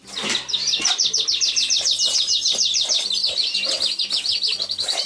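Fife canary singing a long, rapid trill of evenly repeated high notes, about ten a second, from about half a second in to near the end, with other canary chirps around it.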